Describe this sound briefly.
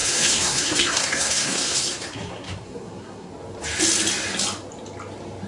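Water running from a bathroom sink tap in two spells.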